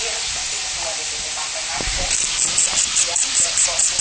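Scratchy rustling on fabric: a quick run of short, high scratches, about five or six a second, starting about halfway through after a faint steady hiss.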